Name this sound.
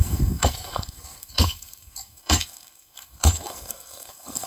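hammer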